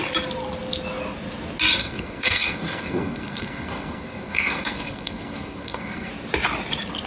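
A metal spoon clinking and scraping in a stainless-steel bowl as rasmalai milk is spooned up, with slurps from the spoon in between. The sharp clinks come every second or two, one early on ringing briefly.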